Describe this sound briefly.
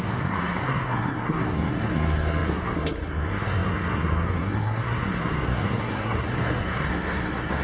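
Road traffic: cars passing close by one after another, engine hum and tyre noise swelling and fading with each pass.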